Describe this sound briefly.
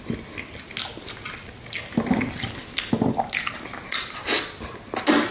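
Metal cutlery clinking and scraping on a ceramic plate as a knife and fork cut roast chicken and a spoon scoops gravy: irregular taps and scrapes, some clinks ringing briefly.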